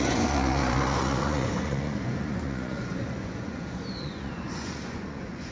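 Diesel bus engine rumbling nearby, loudest at the start and fading over the next few seconds. Two short hisses of air come about five seconds in.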